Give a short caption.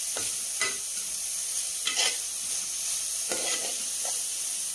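Shredded cabbage thoran sizzling in a metal pot over a medium flame, with a steady hiss.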